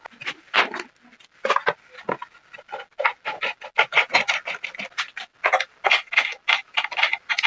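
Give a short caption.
Scattered clicks, taps and scrapes of wooden and metal parts being fitted and adjusted on a home-made disc sander's tilting table.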